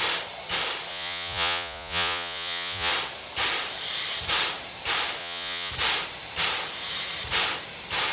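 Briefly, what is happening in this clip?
C11 steam locomotive standing still.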